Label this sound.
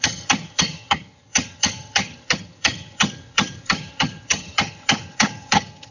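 hammer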